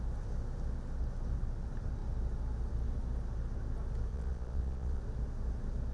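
Steady low rumble of ship engines during berthing, with wind buffeting the microphone.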